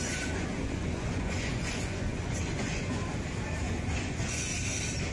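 Freight train of bogie oil-tank wagons rolling past on a curve: a steady rumble and clatter of wheels on the rails, with repeated high-pitched wheel squeal coming and going.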